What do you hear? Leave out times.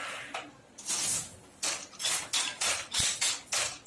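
Wooden handloom being worked, fitted with a border-turning mechanism.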